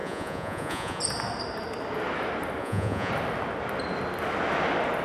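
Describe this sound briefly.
Table tennis balls clicking on rackets and table during a rally, over the steady murmur of a busy hall.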